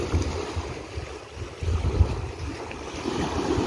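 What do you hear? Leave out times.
Small sea waves washing and breaking at the shore's edge, with wind buffeting the microphone in a flickering low rumble.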